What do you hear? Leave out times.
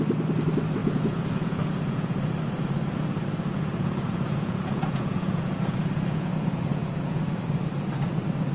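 An engine idling steadily, running evenly with no change in speed.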